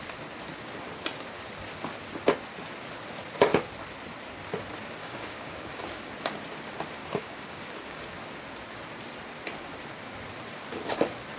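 Cardboard box being opened by hand: scattered rustles and sharp clicks of cardboard and packing tape, the sharpest about two and a half and three and a half seconds in and again near the end, over a steady hiss.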